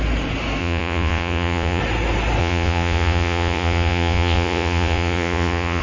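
Steady low mechanical rumble with a constant background noise.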